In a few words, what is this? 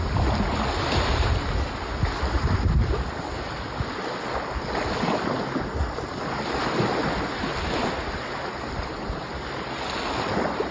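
sea waves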